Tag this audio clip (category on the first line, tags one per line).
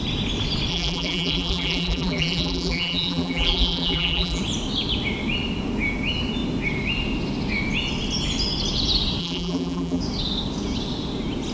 Soundscapes > Nature
Dendrophone
field-recording
phenological-recording
weather-data